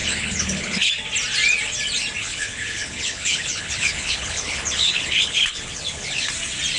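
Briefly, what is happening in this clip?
A chorus of many caged songbirds chirping and calling at once, with rapid short chirps overlapping throughout.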